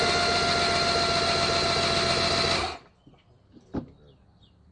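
1982 Mercury 115 hp inline-six outboard turned over on its electric starter: the starter whine rises as it spins up, holds steady, then stops about three seconds in, followed by a single click. The engine is cranked so a peak-voltage meter can read the input to the coil bank that gets no spark.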